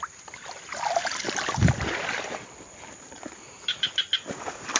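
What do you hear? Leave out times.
Footsteps and the rustling of grass and leaves as someone walks through undergrowth, in uneven bursts.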